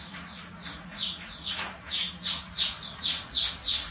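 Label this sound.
chirping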